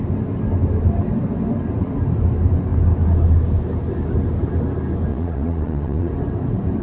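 Road noise heard from inside a moving vehicle's cabin: a steady low rumble of tyres and engine at cruising speed, swelling a little about halfway through.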